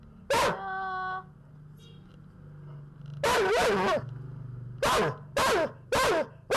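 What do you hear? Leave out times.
Golden retriever puppy barking repeatedly at close range.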